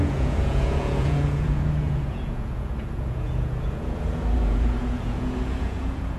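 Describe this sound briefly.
Motor vehicle engine running.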